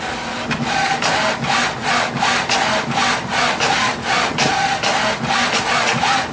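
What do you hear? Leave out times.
HP OfficeJet Pro 9125e inkjet printer printing its printhead alignment page.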